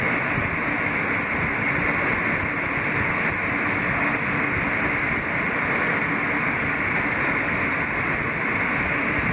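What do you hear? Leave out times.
Kawasaki R160B subway car with Siemens propulsion running at steady speed, heard from inside the car: a continuous rumble and hiss of steel wheels on the rails.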